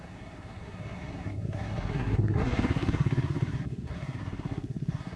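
Road vehicle engines: an autorickshaw passing close by and a bus approaching along the road. The engine noise has a fast pulsing beat, swells to its loudest about two and a half seconds in, and then eases off.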